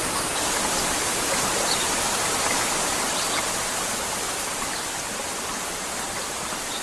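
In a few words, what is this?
river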